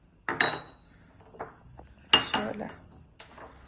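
A porcelain cup and saucer clinking together as they are handled: a sharp clink with a brief ring about half a second in, and a second clink a little past the middle.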